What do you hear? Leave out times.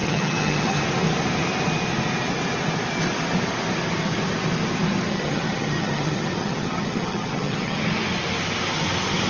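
Scania N230UB single-decker bus under way: its five-cylinder diesel engine running with steady road and tyre noise.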